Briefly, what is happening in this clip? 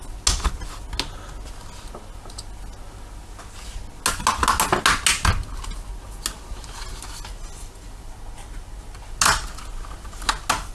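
Plastic pry tool working around a laptop's display lid.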